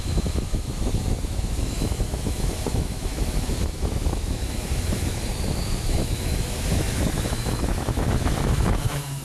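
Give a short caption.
Electric motors and propellers of a Q800 multirotor drone, heard through its onboard camera.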